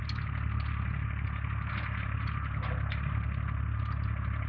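Small farm tractor engine running steadily as it pulls a ground-driven manure spreader, with faint scattered clattering over the low hum.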